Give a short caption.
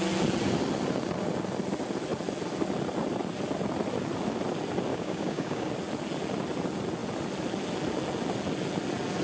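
DJI S1000 octocopter's eight motors and propellers droning steadily, heard close from the aircraft itself, with a high steady whine over a layered low hum.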